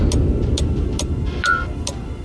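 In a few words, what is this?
clock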